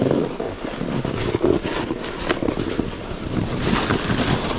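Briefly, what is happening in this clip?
Snowboard sliding over packed, tracked snow: a continuous rough hiss broken by many small scrapes, with wind rushing over the microphone.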